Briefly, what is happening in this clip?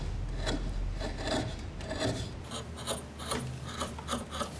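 Hand carving gouge cutting spiral grooves into a wooden blank held in a locked lathe.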